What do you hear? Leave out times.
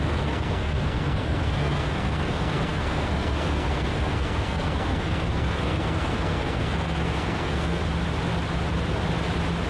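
Car ferry Coruisk's engines and propulsion running steadily as it manoeuvres away from the berth: a low, even drone under a loud rush of churned water and wind.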